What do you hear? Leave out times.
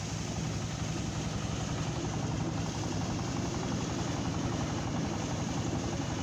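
Powered paddy threshing machine running steadily, its spiked drum beating the grain out of rice bundles fed in by hand: a loud, dense mechanical clatter over a low hum.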